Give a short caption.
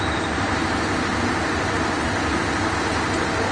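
Steady running noise of a Bangladesh Railway InterCity passenger train moving along the tracks, a continuous rumble with an engine-like drone.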